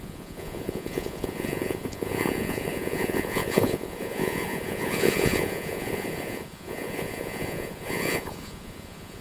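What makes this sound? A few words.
RC crawler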